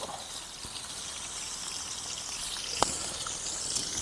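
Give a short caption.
Campfire with a steak cooking over it.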